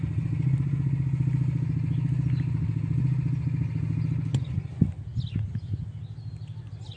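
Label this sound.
engine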